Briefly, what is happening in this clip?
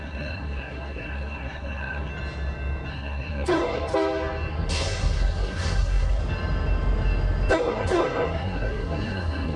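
BNSF EMD GP60M diesel locomotives running past a grade crossing, with a steady engine rumble.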